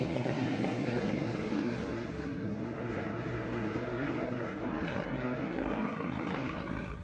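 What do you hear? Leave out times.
High-performance powerboat engines.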